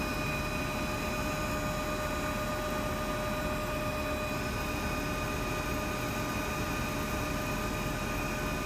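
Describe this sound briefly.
Helicopter in flight, heard from inside the cabin: steady engine and rotor noise with a constant high whine over it.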